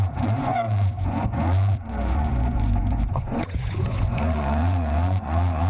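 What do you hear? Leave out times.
Kawasaki X2 jet ski's two-stroke engine running hard, rising and falling in pitch as the throttle is worked through breaking surf, with water splashing against the hull.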